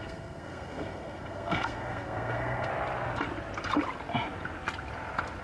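Muddy water squelching and sloshing at the bottom of a dug fish hole as a hand gropes about in it, with a few sharp clicks, the loudest about three seconds in.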